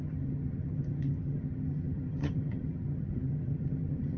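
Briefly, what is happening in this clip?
Airliner cabin noise while taxiing: a steady low rumble from the jet engines at idle and the wheels rolling. A few short sharp clicks or rattles stand out over it.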